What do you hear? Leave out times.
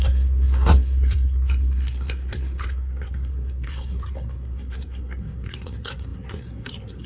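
Close-miked eating sounds: chewing with many short, wet mouth clicks and smacks.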